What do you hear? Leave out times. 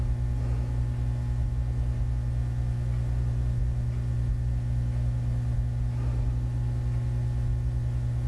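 A steady low electrical or motor hum with a faint hiss, unchanging throughout.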